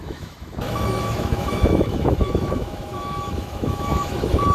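An airport ground service vehicle's reversing alarm beeping at one pitch, roughly one beep every three-quarters of a second, starting about a second in, over a low engine rumble.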